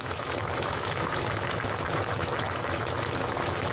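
Kimchi jjim (aged kimchi braised with pork shoulder in broth) bubbling in a pot, a dense crackle of many small pops that fades in at the start and then stays steady.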